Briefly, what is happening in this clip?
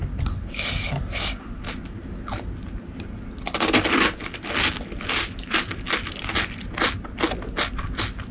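Close-miked crunching and chewing of crisp fried panipuri shells, with sharp crackles as the hollow shells are cracked open by fingers. It is a dense, irregular run of crunches and clicks.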